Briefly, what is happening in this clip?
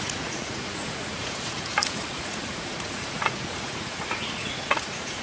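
Wood fire and its embers crackling: scattered sharp pops over a steady hiss.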